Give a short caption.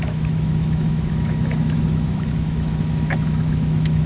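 Steady low hum of a boat motor, with a few faint scattered clicks.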